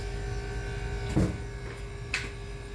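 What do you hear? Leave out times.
Canning-jar lids sealing as freshly pressure-canned quart jars cool.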